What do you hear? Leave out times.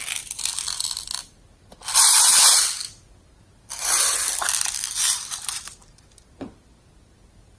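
Small plastic sequins rattling and spilling in a hand in several short bursts.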